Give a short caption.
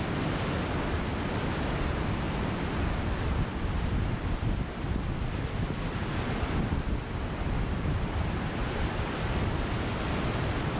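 Loud, steady rush of a whitewater rapid at high water, breaking waves all around a river raft, with wind noise on the microphone.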